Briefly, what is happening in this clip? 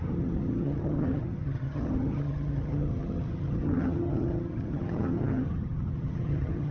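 Enduro dirt bike engine heard from an onboard camera at race pace.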